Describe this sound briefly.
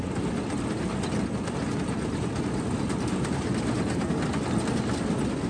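A tractor engine running steadily, driving a New Idea corn picker whose chains, elevator and fan are turning.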